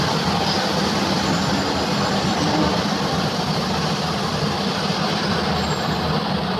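SANY SY500 excavator's diesel engine running steadily under load as the bucket digs into broken overburden rock.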